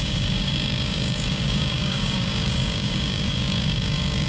Soundscapes > Other
A recording of an air conditioning unit from outside, Close up.
air, conditioning, hum, machine, mechanical, noise, outdoor